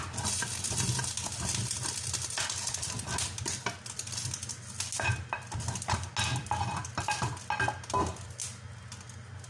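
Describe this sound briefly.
Wooden spoon stirring beef stew in a ceramic-coated pot, clicking and scraping against the sides over a sizzle from the hot pot.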